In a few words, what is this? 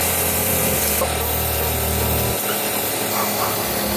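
spray gun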